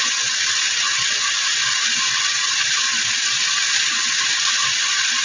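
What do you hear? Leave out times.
Chicken pieces sizzling steadily in a pot as they brown, with two soft knocks in the later part.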